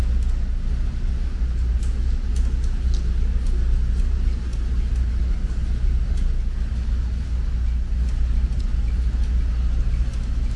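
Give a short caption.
Steady low rumble of the ferry's engines felt and heard through the ship.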